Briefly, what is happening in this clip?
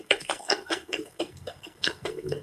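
Close-up eating sounds.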